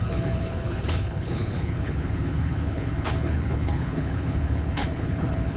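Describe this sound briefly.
Steady low rumble and hum inside a parked airliner at the door.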